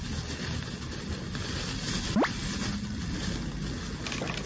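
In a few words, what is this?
rice pouring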